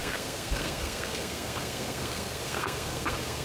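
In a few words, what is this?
footsteps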